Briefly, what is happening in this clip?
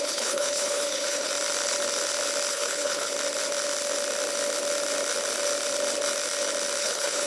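Electric welding arc burning steadily: a loud, even hiss with a steady hum running through it.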